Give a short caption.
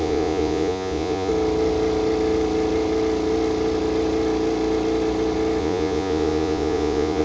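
GasGas MotoGP bike's V4 racing engine (a rebadged KTM RC16) running at a steady fast idle while it warms up on its stand, with no blips of the throttle.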